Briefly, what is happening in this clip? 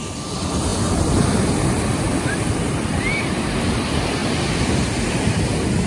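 Ocean surf.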